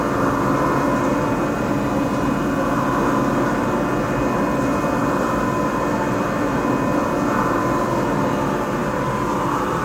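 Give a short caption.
Haas CNC vertical milling machine cutting a round metal hub under flood coolant: steady spindle and cutting noise with coolant spraying.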